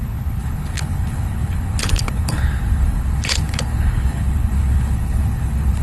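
Bolt of a Mossberg MVP LC rifle being worked by hand, a run of sharp metallic clicks in two quick groups about a second and a half apart, as the bolt is opened and drawn back, then pushed forward and locked.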